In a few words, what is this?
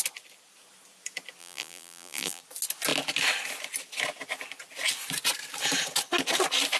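desoldering pump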